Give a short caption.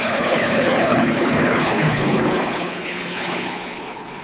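Car driven fast along a winding road, its engine running hard with tyre squeals.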